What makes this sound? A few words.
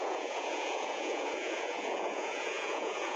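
wind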